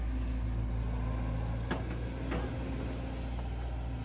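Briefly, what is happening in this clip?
Diesel engine of a Sumitomo SH long-reach excavator running steadily under working load as the arm swings, dumps mud and reaches back into the river.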